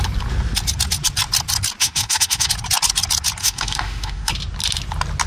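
A 3/8-inch-drive ratchet clicking rapidly, about ten clicks a second, as it swings back and forth on a socket extension, tightening a new spark plug into the engine's cylinder head. The clicking thins out to a few separate clicks for the last couple of seconds, as the plug is brought a quarter to half turn past snug.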